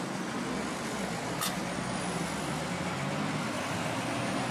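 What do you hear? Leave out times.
Steady road-traffic background noise, with no single engine standing out, and a few sharp clicks.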